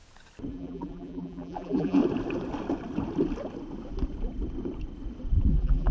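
Lake water sloshing and splashing against the side of a boat as a hand stirs the water at the surface. A stronger low rumble of wind on the microphone comes in near the end.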